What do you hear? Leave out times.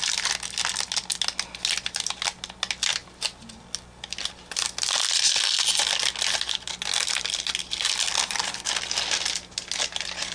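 Foil trading-card pack wrapper being torn open and crinkled by hand, in several spells of crackling separated by short pauses.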